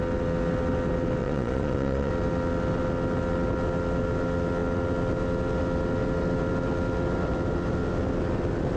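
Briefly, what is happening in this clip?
Motorcycle engine running steadily at cruising speed.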